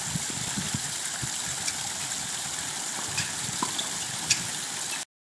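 Small pondless waterfall: water spilling over a rock face and splashing steadily into its hidden well, with a few faint ticks. The sound cuts off suddenly near the end.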